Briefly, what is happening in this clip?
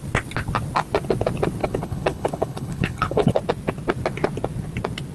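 Close-miked chewing of a hard, chalky white lump: many short, sharp crunches and mouth clicks at an irregular pace.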